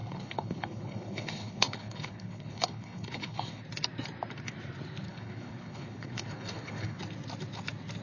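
Light, scattered metallic clicks and taps of a socket, swivel and extensions knocking against a Honda K-series engine as a knock sensor is fished down and started into its threads by hand, over a steady low hum.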